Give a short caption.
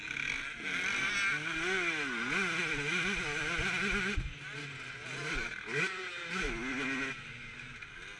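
Motocross dirt bike engine heard up close from the bike itself, revving up and dropping back over and over as the rider accelerates, shifts and slows through the track's straights and turns.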